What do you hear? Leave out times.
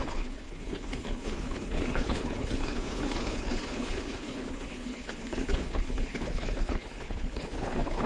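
Mountain bike ridden down a dirt singletrack trail. Wind rushes over the microphone and the tyres roll on dirt, while the bike rattles and knocks over rough ground throughout.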